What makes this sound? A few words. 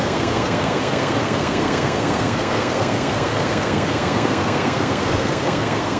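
stream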